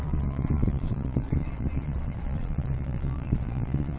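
Distant rocket launch rumble, a steady low sound with a crackle running through it, with faint crowd voices underneath.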